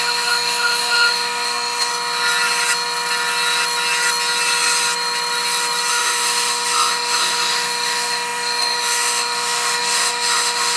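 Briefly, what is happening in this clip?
Wood lathe running while a skew chisel cuts a spinning black locust pen blank: a steady machine hum with continuous rough scraping from the cut. The wood is hard and comes off in small shavings.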